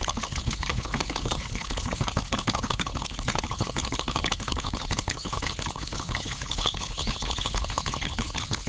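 Small electric motor and plastic gearing of a toy concrete mixer running, turning its drum of wet concrete mix. It makes a fast, rattly clicking over a steady low hum.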